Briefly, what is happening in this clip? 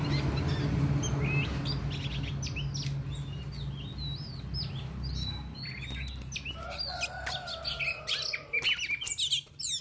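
A songbird's female calls: many quick high chirps with a few longer, lower calls at intervals.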